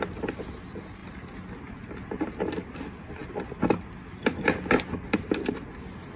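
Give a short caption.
Hands fitting a plastic cable gland and power cord into a hole in a metal ammo can and tightening it from inside.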